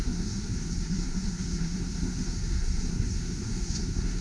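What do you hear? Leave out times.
The truck's 6.0-liter V8 idling, heard from inside the cab, under the steady rush of the air-conditioning blower.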